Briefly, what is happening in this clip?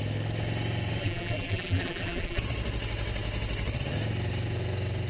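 Motorcycle engine running on the road, its pitch rising and settling several times with throttle and gear changes, under heavy wind noise on the microphone.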